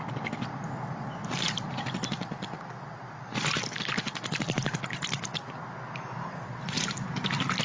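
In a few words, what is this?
bathing bird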